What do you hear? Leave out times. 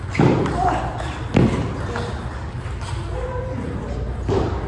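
Table tennis ball hits.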